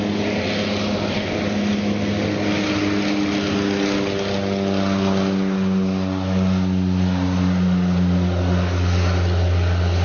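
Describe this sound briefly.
Cessna 208 Caravan floatplane's PT6A turboprop engine and propeller at takeoff power, a steady low propeller drone during the takeoff run and climb-out.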